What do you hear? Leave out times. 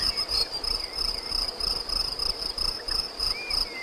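Steady high-pitched insect trilling, typical of crickets, with a few short rising and falling chirps scattered over it.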